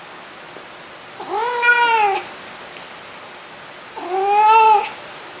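Cat meowing twice, each call about a second long, rising then falling in pitch.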